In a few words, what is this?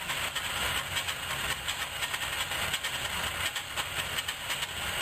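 metal lathe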